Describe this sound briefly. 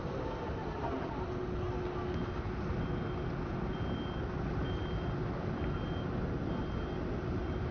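Diesel asphalt-paving machinery (road rollers and an asphalt paver) running steadily with a constant hum.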